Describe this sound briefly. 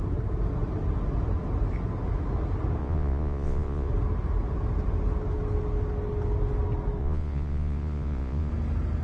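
Propane forklift working in a truck's cargo box, its reversing alarm sounding repeated short beeps over an engine that rises and falls in pitch.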